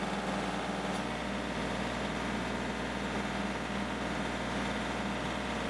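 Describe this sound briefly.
John Deere compact utility tractor's diesel engine running steadily at idle.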